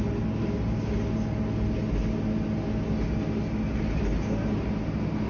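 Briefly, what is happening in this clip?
Cabin noise on board a 2008 ADL Enviro 300 single-deck bus with a ZF Ecomat automatic gearbox: the engine and drivetrain drone steadily at a constant pitch as the bus cruises, under road and body noise.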